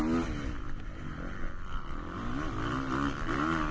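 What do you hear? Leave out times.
KTM motocross bike engine heard from the rider's onboard camera during laps, revving hard and falling back over and over as the rider works the throttle and gears.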